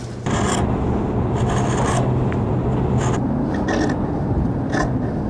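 Scissors cutting through fabric, a series of short snips with the blades sliding through the cloth between them.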